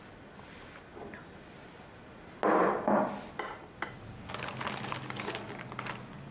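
Two sharp knocks of crockery set down on a kitchen countertop, about a third of the way in, followed by a few lighter taps. Then a plastic packet of ladyfinger biscuits crinkles for a second or two as one is pulled out.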